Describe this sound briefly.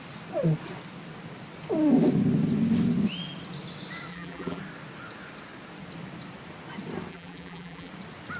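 Dogs whining with excitement while hunting a chipmunk under a car.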